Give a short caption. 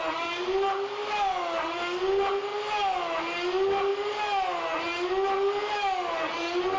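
Electric router in a mortising jig cutting a lock mortise in the edge of a wooden door.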